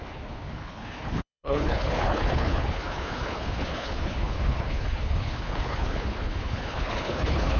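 Small waves breaking and washing onto a shingle beach, with wind buffeting the microphone. The sound cuts out completely for a moment just under one and a half seconds in.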